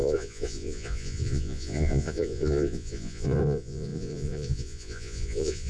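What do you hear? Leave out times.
Muffled water sounds through a camera's waterproof housing.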